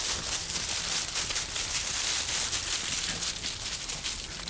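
Footsteps crunching and rustling through dry fallen leaves, a quick irregular run of crackles from a walker's steps.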